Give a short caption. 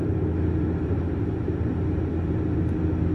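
Cabin drone of a Bombardier Dash 8 Q400 turboprop: the PW150A engines and six-bladed propellers making a steady low hum that swells and fades slowly, heard inside the cabin as the airliner descends toward landing.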